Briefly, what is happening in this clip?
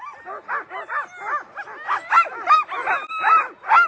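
A team of Alaskan husky sled dogs barking and yelping all at once in a continuous din: dogs in harness eager to run, straining to be released at a race start.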